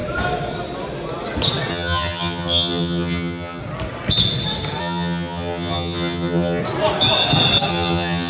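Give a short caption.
Echoing sports-hall sound of an indoor volleyball game: players' voices calling and chatting, with a volleyball bouncing on the hardwood court and being hit.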